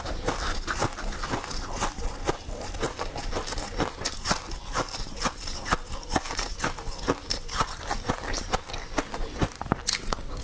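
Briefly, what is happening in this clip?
Close-miked crunching and chewing of crushed ice, a dense, unbroken run of crisp cracks and crackles as mouthfuls of ice are bitten and chewed.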